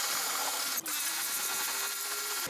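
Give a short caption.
Electric pressure washer running steadily, its motor and pump whining over the hiss of the high-pressure water jet spraying the pots and floor.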